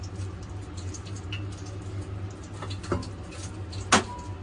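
Light crackling and ticking from freshly deep-fried tofu draining its oil, over a steady low hum, with a sharp click about four seconds in.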